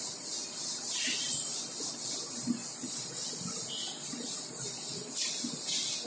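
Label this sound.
chalkboard eraser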